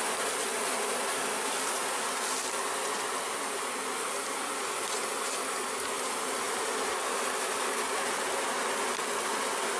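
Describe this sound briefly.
Honeybees buzzing steadily around a hive, a freshly hived swarm fanning at the entrance and flying close about the box. The fanning is the sign that the swarm has taken to its new hive.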